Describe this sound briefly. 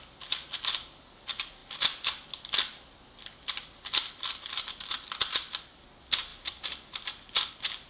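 A stickerless 3x3 speed cube being turned fast by hand during a speedsolve: quick runs of sharp plastic clicks and clacks in irregular bursts, broken by brief pauses.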